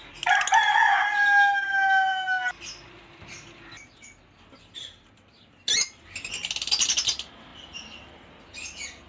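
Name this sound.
rooster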